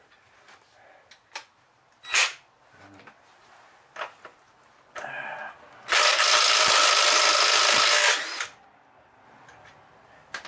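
Cordless impact wrench run in one steady burst of about two seconds past the middle, after a short blip of the trigger earlier, with scattered clicks and knocks of handling tools between.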